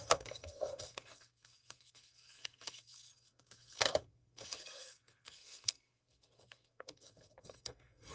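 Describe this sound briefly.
Paper being handled and worked by hand: intermittent rustling and crinkling, with a few sharp clicks.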